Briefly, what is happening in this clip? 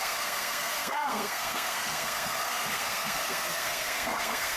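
Handheld hair dryer blowing steadily.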